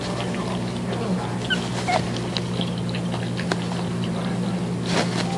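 Month-old Maltese puppies eating soft puppy food from a plate: many small wet chewing and lapping clicks, with a few tiny high squeaks near the middle. About five seconds in there is one short, louder noisy burst, over a steady low hum.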